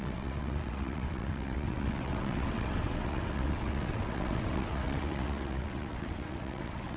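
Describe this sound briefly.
Two Class 37 diesel locomotives, 37612 and 37610, with their English Electric V12 engines running, passing with an infrastructure test train. There is a heavy engine rumble and a regular clatter of wheels on the rails.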